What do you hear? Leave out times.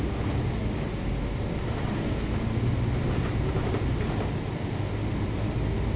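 Volvo B9TL double-decker bus's six-cylinder diesel engine pulling away and running on the move, heard from on board. The engine note swells and eases several times, with a faint whine that glides down and back up in pitch.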